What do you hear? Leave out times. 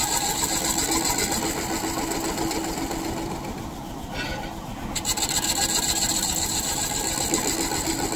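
Large scraper cutting the face of a spinning maple disc on a wood lathe: a steady rasping scrape over the lathe's steady hum.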